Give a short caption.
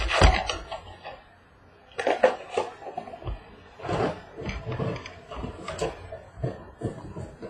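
A cardboard trading-card hobby box being opened and its wrapped packs pulled out and handled.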